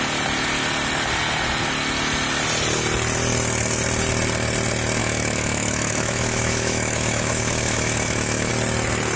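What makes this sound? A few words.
small engine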